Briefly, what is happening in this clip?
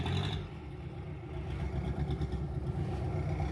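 Mitsubishi 4D31 four-cylinder diesel inboard of a wooden cargo boat running steadily under way.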